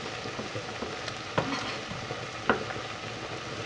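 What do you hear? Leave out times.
Vegetables and chicken sizzling in a pot, with irregular sharp taps of a knife cutting tomatoes on a plastic cutting board.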